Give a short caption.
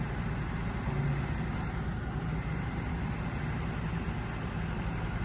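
Diesel engine of a 2010 Gallmac WMW115 wheeled excavator running steadily as the machine is worked.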